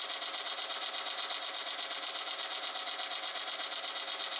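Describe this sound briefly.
Scattered clicks and knocks of parts being fitted on an oil friction testing machine.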